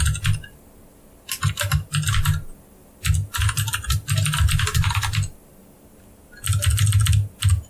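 Typing on a computer keyboard: quick runs of keystrokes in four or five bursts, with pauses of about a second between them.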